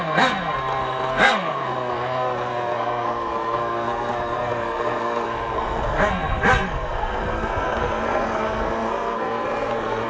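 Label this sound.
nitro RC engine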